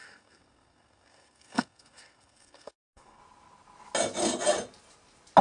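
Gritty scraping and rubbing of hands digging into molding sand around a tin can, in two loud bursts near the end, after a single sharp click about one and a half seconds in.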